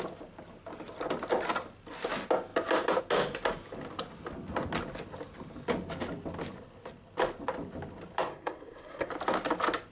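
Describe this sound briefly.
Screwdriver turning screws in the plastic base of an old office telephone, with irregular clicks, taps and rattles of the plastic housing being handled and shifted on a wooden table.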